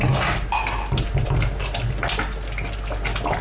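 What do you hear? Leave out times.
Wooden spoon stirring moist jaggery rice in a steel pot, with irregular soft scrapes and knocks against the pot.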